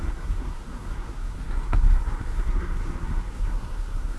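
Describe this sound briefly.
Wind buffeting the microphone: an uneven low rumble that swells and eases.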